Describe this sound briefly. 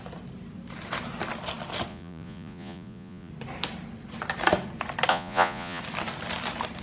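Tissue paper crinkling and rustling in irregular bursts as hands rummage through a box of cosmetics, with a few sharp clicks of packaging knocking together.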